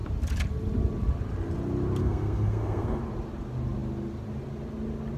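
A motor or engine droning steadily over a low rumble, its pitch bending down and settling about halfway through.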